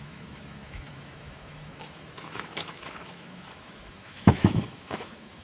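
Crickets chirring steadily in a high continuous trill. A few sharp clicks sound over it, the loudest a quick cluster of three or four about four and a half seconds in.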